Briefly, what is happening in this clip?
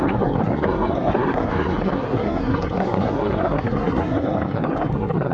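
A car rolling slowly along a gravel and dirt lane, heard from inside the car: steady tyre and road rumble with small crunches and knocks from the gravel, and wind buffeting the microphone.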